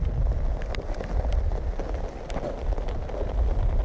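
Wind buffeting the microphone in a loud, uneven low rumble, with scattered taps of raindrops striking the umbrella overhead.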